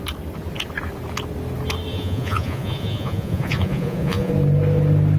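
Close-up chewing of a mouthful of rice and chicken curry eaten by hand, with wet smacks and sharp mouth clicks. A low steady hum builds underneath and is loudest near the end.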